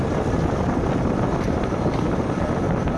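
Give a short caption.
Wind rushing over the microphone of a moving 70cc motorcycle, with the engine running underneath. It is loud and steady.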